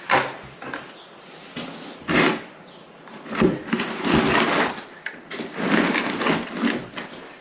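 White plastic bucket partly filled with water being set down in a plastic tub and shifted about: a few sharp plastic knocks, then longer bouts of plastic scraping and rubbing against plastic.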